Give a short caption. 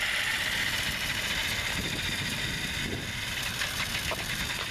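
Small electric motor of a vintage Mattel Superstar toy race car whining as the car runs. Its wheels skip and rattle over loose grit on asphalt.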